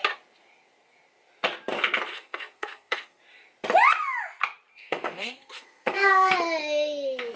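A toddler vocalizing: a short rising-and-falling squeal about four seconds in, and a long, slowly falling babbling cry near the end. Between these come short scraping and clattering strokes of a metal box grater.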